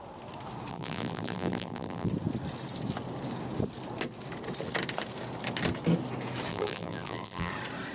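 A bunch of keys jangling and clinking, with many scattered sharp clicks, as a door is unlocked.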